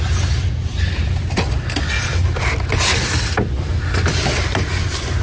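A steady low rumble with a handful of sharp plastic clicks, from die-cast cars in blister packs being handled and moved on store pegs.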